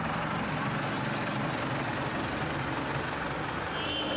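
Camper van's engine running steadily as the van drives along a wet road, with road noise.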